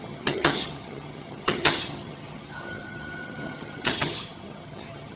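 Boxing gloves hitting focus mitts in three quick double-punch combinations, each pair of smacks a fraction of a second apart.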